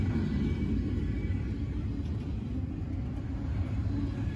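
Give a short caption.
Freight train of autorack and covered hopper cars rolling past close by: a steady, loud rumble of steel wheels on rail.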